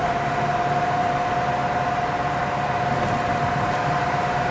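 Road and engine noise inside a car's cabin while it drives through a road tunnel, with a steady high whine held at one pitch throughout.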